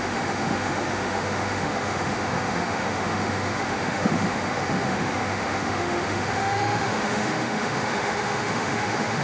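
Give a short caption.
Diesel engine of a concrete boom pump truck running steadily while it pumps concrete for house footings, with a few faint knocks.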